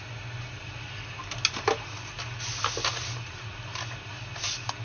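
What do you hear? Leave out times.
Miele W2241 washing machine early in a wash cycle: a steady low hum with fast, even light ticking.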